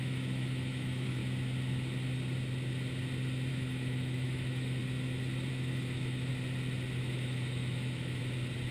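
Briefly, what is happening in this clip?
Small single-engine airplane's piston engine and propeller droning steadily, heard inside the cabin, with a constant rush of air.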